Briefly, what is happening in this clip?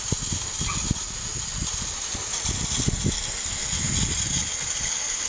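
Garden-railway model locomotive running along the track, pushing a test chassis, with a steady high whir from its drive and wheels over irregular low rumbling.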